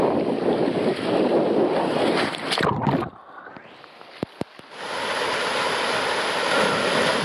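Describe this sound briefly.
Rushing water and a rider sliding down a fibreglass body slide, loud and surging through the turns.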